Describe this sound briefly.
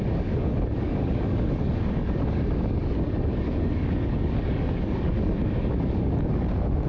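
The 12307 Howrah–Jodhpur Superfast Express running at speed: a loud, steady rush of wind and rumble of wheels on the track, heard from the coach doorway with wind on the microphone.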